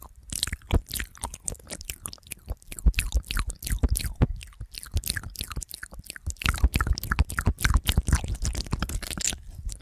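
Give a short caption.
Wet mouth sounds and licking right on the Tascam DR-40X's microphone capsules.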